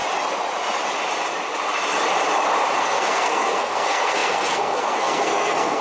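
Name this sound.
train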